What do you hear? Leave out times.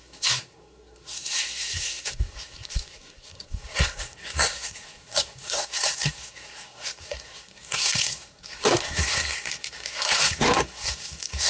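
Napa cabbage being cut at the base with a knife and its crisp leaves torn apart by hand: a run of irregular tearing and crunching sounds.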